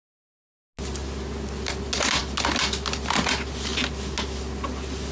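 Electric pet water fountain's pump humming steadily, starting about a second in, with a run of about a dozen irregular light clicks and taps from the cat at the fountain for about two and a half seconds.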